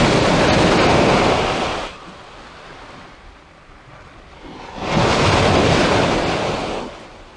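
Waves breaking on a shingle beach, two loud swells of surf about five seconds apart, each lasting about two seconds, with quieter wash between them.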